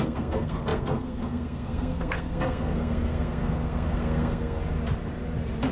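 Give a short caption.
Volvo EC220 crawler excavator's diesel engine running under hydraulic load as the machine slews and works its boom and bucket, the engine note swelling and easing.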